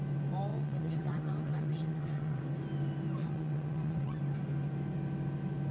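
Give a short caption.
Cabin noise of an Airbus A319 airliner taxiing: a steady hum from its engines and air systems, with several steady tones and no change in level.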